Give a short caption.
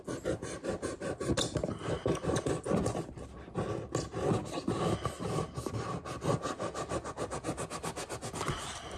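Small utility knife scraping and cutting excess hot glue from the seams of an EVA foam top hat: a dense, irregular run of small scratching clicks.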